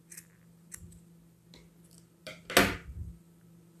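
Scissors snipping cotton crochet twine: a few faint clicks of the blades, then a louder cluster near three seconds in.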